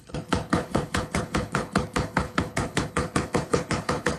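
Kitchen knife chopping a cucumber into slices on a plastic cutting board, in rapid, even strokes of about seven a second.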